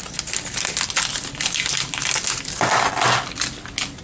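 Crinkling of a small clear plastic bag as it is picked open by hand, loudest about three seconds in and stopping shortly before the end.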